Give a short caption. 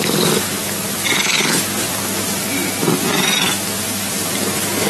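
Oriental cat purring faintly, close by.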